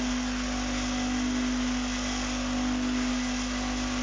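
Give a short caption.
Bench grinder grinding an old, battered axe head against its stone wheel: a high, whistling grind of steel on the wheel.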